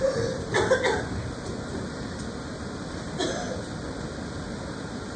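A few brief human vocal sounds in the first second and again about three and a half seconds in, over steady background noise.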